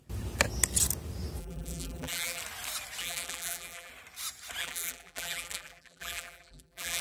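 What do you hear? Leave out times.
Clicks, metallic scrapes and squelches of a tin of wet cat food being handled and its food spooned onto a plastic dish, over a low steady rumble that cuts out abruptly a few times.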